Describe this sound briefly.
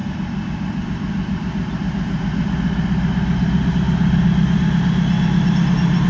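A DEMU (diesel-electric multiple unit) sounds its horn.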